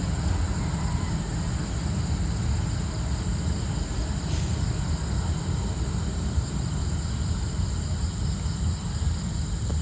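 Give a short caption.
Evening rural ambience: a steady, high-pitched insect chorus over a low rumble.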